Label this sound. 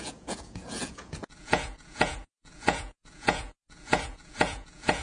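knocking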